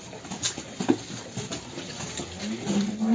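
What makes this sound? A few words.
cow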